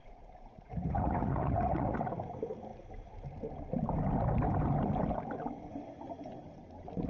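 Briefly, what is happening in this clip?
Scuba regulator breathing heard underwater.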